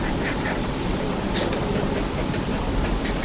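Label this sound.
pen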